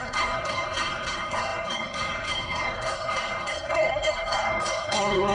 Sofia Center, Sofia, Bulgaria - Bells, Alexander Nevsky Cathedral
25 June 2016